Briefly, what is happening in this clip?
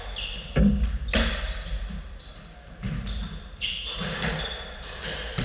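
A squash rally.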